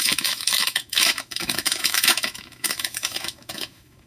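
Foil wrapper of a trading-card pack crinkling while cards are handled: a run of crackly rustles with one sharp crackle about a second in, then it goes quiet near the end.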